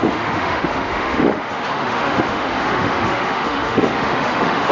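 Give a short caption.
Steady road traffic noise from passing cars, with a few knocks as a hard-shell suitcase is handled into a car boot.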